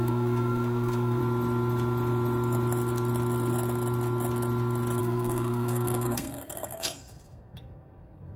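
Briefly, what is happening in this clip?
Milling machine's electric motor running with the chuck and masonry bit spinning free, not yet cutting: a steady hum.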